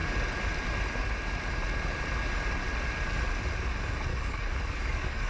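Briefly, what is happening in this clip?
Rescue helicopter hovering, heard at its open cabin door: a steady, loud rumble of rotor and engines with a constant high turbine whine over it.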